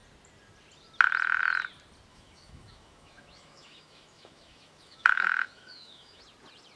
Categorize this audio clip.
Sound effects > Animals